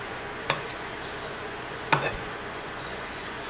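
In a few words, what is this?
mixing bowl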